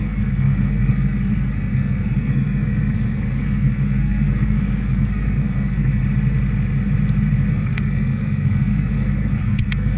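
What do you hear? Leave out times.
Honda CBR600RR's inline-four engine idling steadily, heard close up from the bike.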